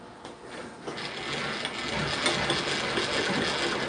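Milling machine end mill cutting a gear tooth into a bevel gear blank held in a dividing head. A steady cutting noise with fast, fine chatter starts about half a second in and builds slightly.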